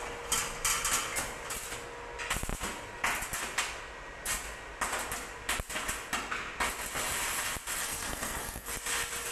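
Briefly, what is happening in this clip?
Electric arc welding on steel beams.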